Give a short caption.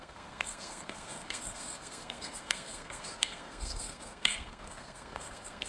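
Chalk writing on a blackboard: sharp taps and short scratches as each letter is stroked, coming in clusters with brief pauses between words.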